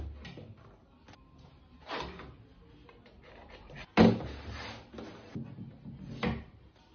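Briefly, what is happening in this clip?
Cut laminated board strips and one-handed bar clamps being handled on a wooden bench: a string of separate knocks and clunks, with scraping as the boards are slid into place and the clamps are set.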